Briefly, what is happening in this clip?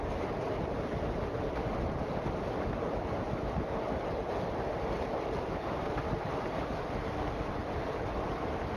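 Train running at speed through a rail tunnel, heard through an open carriage window: a loud, steady rush of wheels on rail.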